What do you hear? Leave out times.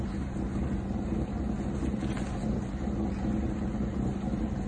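A steady low droning hum throughout.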